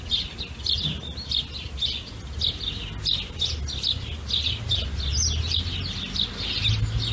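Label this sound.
bird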